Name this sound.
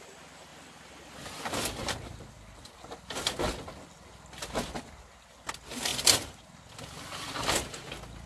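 engine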